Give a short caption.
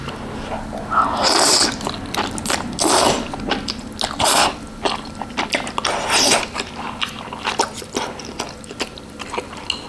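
Close-miked eating sounds of spicy ramen noodles in broth.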